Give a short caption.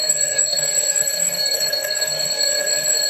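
Twin-bell alarm clock going off.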